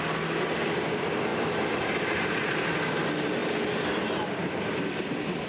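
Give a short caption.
NSW TrainLink Xplorer diesel multiple unit running past along the platform.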